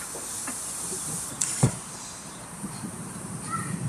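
Miniature steam railway train rolling along its track, heard from a passenger car: a faint high hiss, light clicks, one sharp click about two seconds in, and a low rumble building near the end as the train gathers pace.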